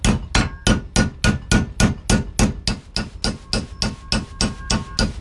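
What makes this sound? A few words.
hammer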